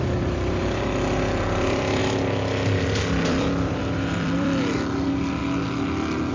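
Classic powerboat engine running steadily, its deep multi-tone drone dropping slightly in pitch about halfway through.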